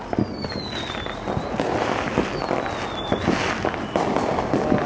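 Fireworks going off all around: many bangs and crackling pops overlapping, with a few thin falling whistles.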